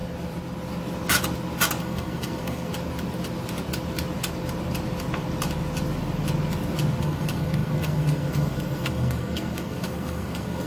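Mechanical wind-up timer of a Mainstays 4-slice toaster oven ticking evenly, several ticks a second, just after being set. Two louder clicks come about one and one and a half seconds in, over a faint steady hum.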